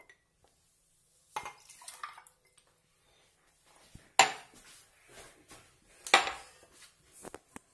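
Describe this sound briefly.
Milk poured from a jug over ice into glass mugs, among scattered clinks and knocks of glassware being handled and set down on a countertop.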